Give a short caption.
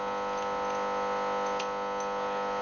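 A steady electrical hum.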